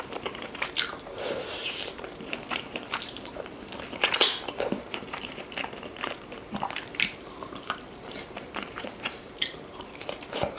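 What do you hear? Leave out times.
Close-miked eating sounds: biting, tearing and chewing tender braised beef off a short rib bone held in the hands, with many irregular sharp bites and mouth noises.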